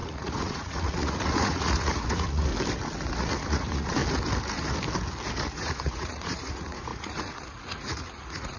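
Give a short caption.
Footsteps crunching through fresh snow, an irregular steady crackle and crunch with a low rumble of wind on the microphone.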